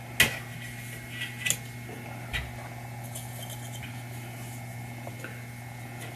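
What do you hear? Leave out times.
Metal trim strip and glass of a pinball back glass being handled.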